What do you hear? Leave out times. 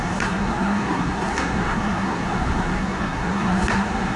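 Kitchen knife chopping garlic cloves on a plastic cutting board.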